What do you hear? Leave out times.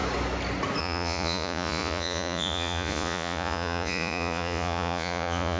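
Badminton doubles rally: sharp racket hits on the shuttlecock at irregular intervals, mixed with short high squeaks of court shoes on the mat. Underneath runs a steady low hum.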